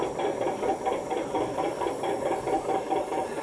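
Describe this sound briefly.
Small electric motors and gearing of a working model Ruston-Bucyrus 10-RB face shovel, running as it digs and swings, giving a steady hum that pulses rapidly.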